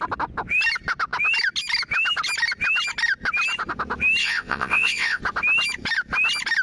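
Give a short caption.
Grey francolin calling.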